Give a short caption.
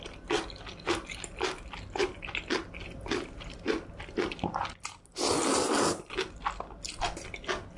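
Close-miked chewing of fresh napa cabbage kimchi (geotjeori) eaten with cold soybean noodles.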